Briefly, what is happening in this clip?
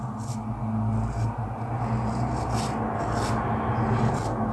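Shavette razor with a Gillette Super Stainless blade scraping through a week's beard stubble under lather, in a series of short strokes.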